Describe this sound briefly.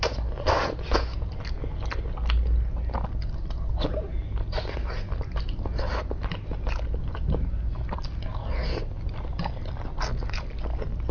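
Close-miked mouth sounds of a person eating black-bean-sauce noodles: wet chewing and smacking throughout, with several longer slurps as mouthfuls of noodles are drawn in.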